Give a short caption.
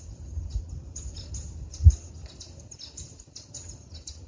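Small birds chirping: quick, high, faint chirps repeating all through, over a low rumble.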